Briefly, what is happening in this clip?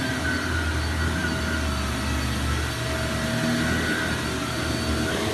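Bagless upright vacuum cleaner running steadily on a rug, its motor whine wavering up and down as the head is pushed back and forth.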